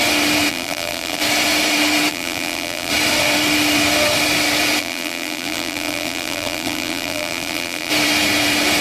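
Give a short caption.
CNC router spindle carving grooves into a wooden door panel with a profile bit: a steady motor hum with one constant tone under the hiss of the cutting.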